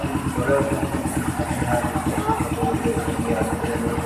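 A man's voice reciting a prayer into a microphone, over the steady low throb of an engine running at idle.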